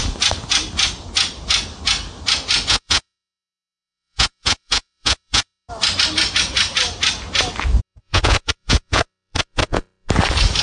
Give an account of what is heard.
Bird call funny
Recording some funny bird noise
bird, call, chirp, Funny, small, tweet